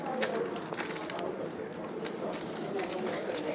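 Poker chips clicking as a player shuffles them at the table: a quick, irregular run of light clicks.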